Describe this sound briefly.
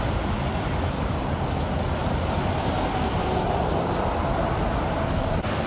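Steady freeway traffic passing at speed, a continuous rush of tyres and engines from cars and trucks going by in the open lanes.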